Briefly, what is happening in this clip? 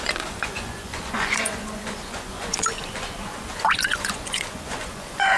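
Tamarind juice and fish sauce poured into a glass bowl: small splashes and drips.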